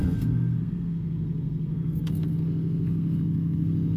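A 2011 Ford sedan's engine being started from cold, with the keys jangling in the ignition. It turns over briefly and catches, then settles into a steady idle.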